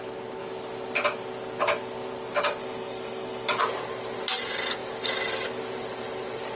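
Computer keyboard keys pressed one at a time as a short name is typed and entered: about six sharp clicks, roughly a second apart, over a steady hum.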